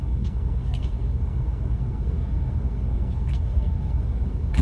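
Steady low background hum with a few faint clicks of plastic card holders being handled, the clearest click near the end.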